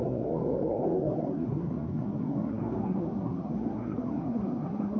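Steady low rumbling noise with no clear pitch, swelling briefly in the first second and a half, like muffled underwater ambience.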